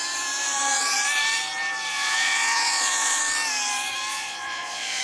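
FPV quadcopter's motors and propellers whining in flight: a steady hum of several tones that rise and fall slightly with the throttle, with a whooshing sweep in the hiss as it moves.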